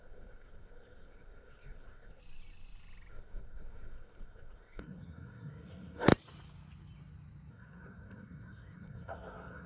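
A driver striking a golf ball off the tee: a single sharp crack about six seconds in.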